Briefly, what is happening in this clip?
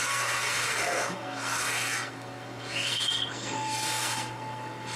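Four puffs of breath blown onto wet fluid acrylic paint to push it across the canvas. The first is the longest, and the others are shorter.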